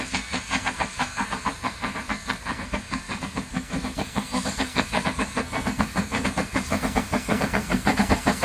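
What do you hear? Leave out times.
Hudswell Clarke 0-6-0ST saddle-tank steam locomotive working a coal train.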